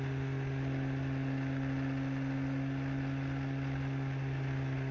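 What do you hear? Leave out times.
Sport Cub RC model airplane's motor and propeller running steadily in flight, heard from a camera mounted on the plane: a constant drone with rushing air over it.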